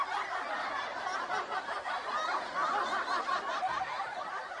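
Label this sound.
laughter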